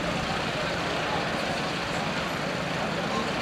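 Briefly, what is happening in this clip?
A fire engine's diesel engine and pump running steadily at high revs, a loud constant hum over a broad rush.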